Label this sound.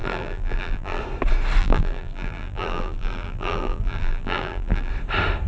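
breathing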